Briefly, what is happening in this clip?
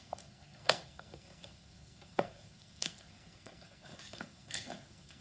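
Italian greyhound gnawing on a dried pig ear: irregular sharp crunches and cracks, in clusters, with short quiet gaps between bites.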